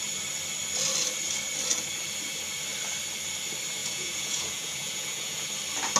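Pot of sela rice at a rolling boil, parboiling for biryani, bubbling steadily. A metal slotted skimmer clinks and scrapes in the pot a couple of times about a second in.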